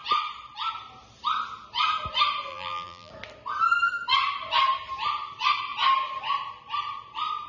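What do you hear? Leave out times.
A puppy yapping in play.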